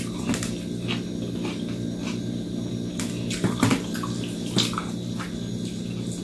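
A person eating by hand, with wet chewing and lip-smacking: a string of soft, sharp clicks, a little louder about three and a half seconds in, over a steady low hum.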